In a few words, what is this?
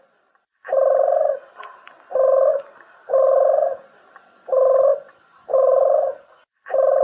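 dove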